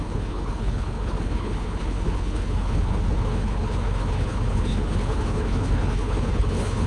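Steady low rumble of idling diesel semi-truck engines, with an even engine hum and no break.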